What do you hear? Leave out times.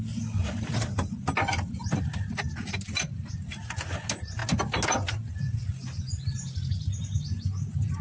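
Metal hand tools clinking and clattering in irregular clanks, with a few longer scraping rattles, over a steady low hum.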